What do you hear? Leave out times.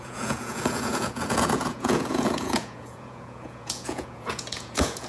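A utility knife slicing through packing tape along the seam of a cardboard box, scraping and ticking in uneven strokes, with the cardboard rustling under the hands.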